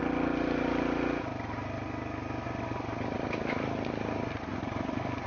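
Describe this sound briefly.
A Kawasaki KLX140G dirt bike's small four-stroke single-cylinder engine revs up and down on a rocky trail.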